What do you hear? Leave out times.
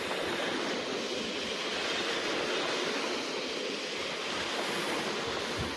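Push-pull train of double-deck coaches with a BB 22200-series electric locomotive pushing at the rear, running along the platform.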